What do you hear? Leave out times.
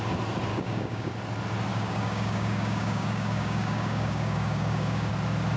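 A 1977 Ford Bronco's 302 V8 with dual exhausts idling steadily after a cold start, running smoothly.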